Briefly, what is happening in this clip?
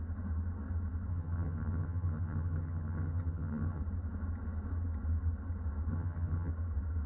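Loud, steady wind rumble on a bike-mounted Garmin VIRB action camera's microphone as the road bike rides at speed into a strong headwind.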